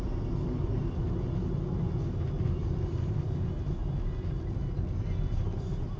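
Steady low rumble of a moving car's engine and tyres on asphalt, heard from inside the cabin.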